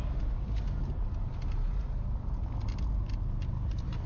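Steady low rumble of a car driving slowly, heard from inside the cabin, with faint scattered ticks.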